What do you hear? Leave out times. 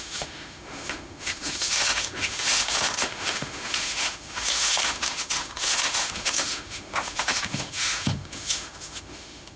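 Cut paper pieces rustling and sliding against each other as a pile of paper cutouts is sorted through by hand, in irregular bursts.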